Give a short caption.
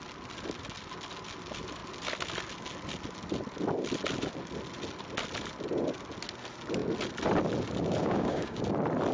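Wind buffeting the microphone of a bicycle-mounted camera while riding, with a few sharp clicks and knocks from the bike over the road surface.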